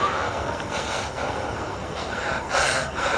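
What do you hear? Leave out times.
A woman crying quietly, with several short gasping, breathy sobs.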